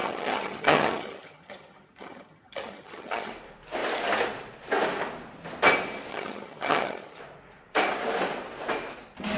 Getränkekisten in der Platzgasse - handling with drinking boxes
a delivery service delivering drinks to a restaurant